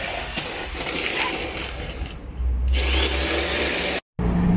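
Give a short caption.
Plastic cable ties being zipped tight around a brake hose, a rasping ratchet that comes and goes in short stretches, with handling noise.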